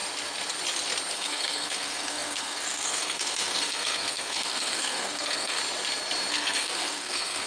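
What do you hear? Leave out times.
Small vial washing machine running: glass vials clink and rattle against each other and the feed wheel in many quick ticks over a steady hiss of water spray.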